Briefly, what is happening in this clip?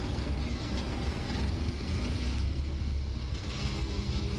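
Scania N230UD OmniCity bus's five-cylinder diesel engine heard from inside the passenger saloon as the bus drives along, a deep, loud drone whose pitch rises and falls several times as the bus accelerates and eases off.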